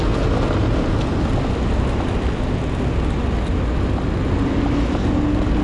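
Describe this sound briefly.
Wind rush and rolling noise from a bicycle ride, picked up by a handlebar-mounted camera, with car traffic on the road alongside.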